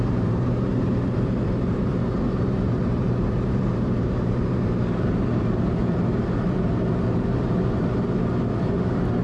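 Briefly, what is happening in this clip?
Steady, unchanging engine drone with a loud low hum and no change in pitch.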